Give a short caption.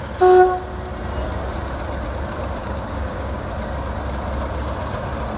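Pair of BR green English Electric Class 37 diesel locomotives.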